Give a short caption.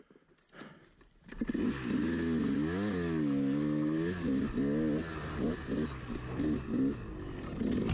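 Freshly rebuilt single-cylinder two-stroke engine of a 2011 Yamaha YZ250 dirt bike, ridden on a trail.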